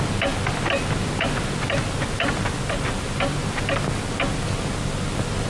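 Light, sharp ticking, about two to three ticks a second and not quite evenly spaced, over a faint steady low hum.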